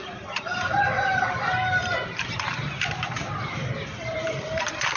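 A faint, distant drawn-out bird call about a second in, lasting about a second, with a shorter call later on. A few light plastic clicks come from the toy car being handled.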